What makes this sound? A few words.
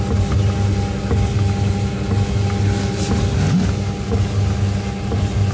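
tumble dryer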